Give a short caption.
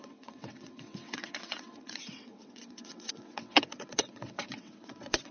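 Scattered, irregular sharp knocks and clicks with metallic clinking from hand work on tongue-and-groove wall boards, over a faint steady hum.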